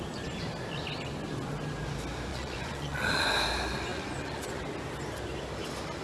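A steady low outdoor rumble, with one short breath from the person at the camera a little past halfway through.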